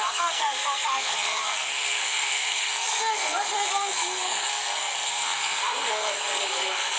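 Handheld hair dryer blowing steadily while hair is blow-dried with a brush, voices talking over it.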